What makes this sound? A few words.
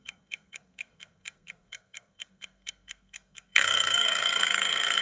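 kitchen timer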